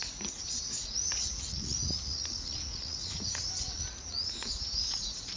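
Small birds chirping continuously, many short high chirps overlapping one another, with a few faint clicks and a low rumble in the middle.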